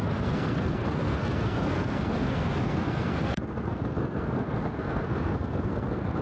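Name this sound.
wind noise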